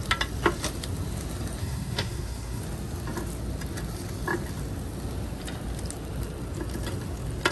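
Meat sizzling on a home grill: a steady frying hiss with a few sharp clicks or pops.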